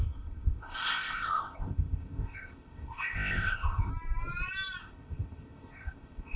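Kittens mewing: three clear high mews, the first falling in pitch, the second long and wavering over about two seconds, with a couple of faint short mews between them.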